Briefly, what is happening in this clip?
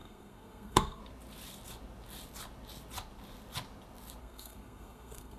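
Hands rolling and shaping soft yeast doughnut dough into balls on a silicone mat: soft rubbing, patting and small taps.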